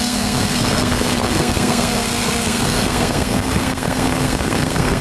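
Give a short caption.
Multirotor drone's electric motors and propellers whining steadily, heard from a camera mounted on the drone. The pitch wavers slightly as the motors speed up and slow down in flight.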